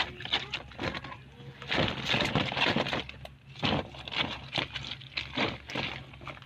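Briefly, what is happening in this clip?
A hand rummaging through a heap of live, wet bullfrogs.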